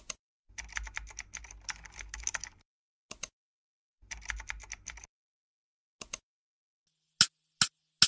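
Computer keyboard typing and mouse-click sounds: a single click, a run of keystrokes about two seconds long, another click, a shorter run of keystrokes, another click, then three sharp separate clicks about half a second apart near the end.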